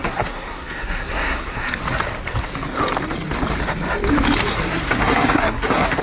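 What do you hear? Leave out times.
Enduro mountain bike descending a dirt forest singletrack at race pace: constant clatter and rattle of the bike over roots and rocks, tyres on dirt, and wind rumbling on the microphone, with the rider's hard breathing.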